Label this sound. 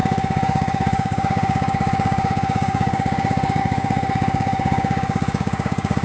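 small engine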